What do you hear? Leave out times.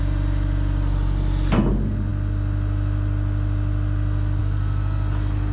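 Small diesel loader's engine running steadily.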